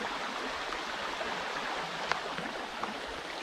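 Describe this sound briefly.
River current rushing steadily, a constant even hiss of flowing water, with a few faint clicks scattered through it.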